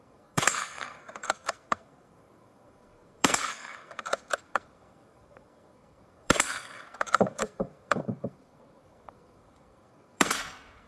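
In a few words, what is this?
rifle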